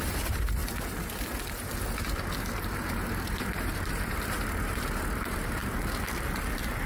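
Wind buffeting the microphone as a steady low rumble, with a few faint scattered clicks.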